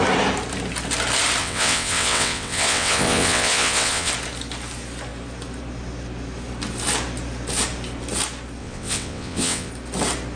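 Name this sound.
spray paint can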